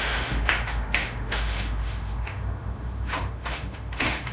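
Tarot deck being shuffled by hand: faint, irregular card rustles and flicks as the cards slide against each other.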